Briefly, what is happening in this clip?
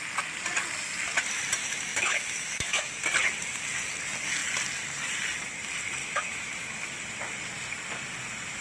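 Squid pieces sizzling in hot oil and garlic in a wok.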